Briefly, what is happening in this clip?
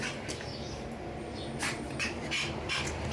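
Shiba Inu puppy panting close by in quick, even breaths.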